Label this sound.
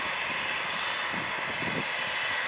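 aircraft engine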